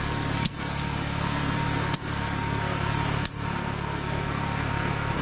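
Small engine of a hillside monorail car running steadily while it climbs the slope, broken by three very short gaps.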